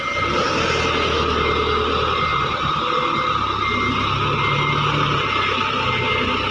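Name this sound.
dump truck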